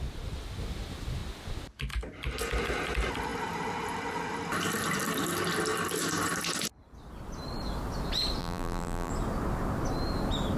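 Running water, in three short stretches that each cut in and out abruptly, the middle one with a run of sharp clicks.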